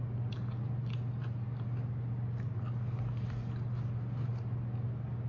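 Close-miked mouth chewing a mouthful of burger: soft, wet, irregular clicks and smacks over a steady low hum.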